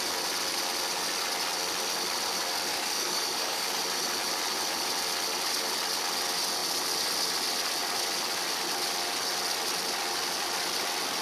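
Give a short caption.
Steady engine noise heard on board the aircraft filming from above: a constant, unchanging hum with a strong hiss.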